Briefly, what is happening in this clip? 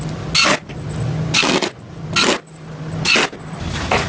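Cordless drill driving screws into a plywood bench top.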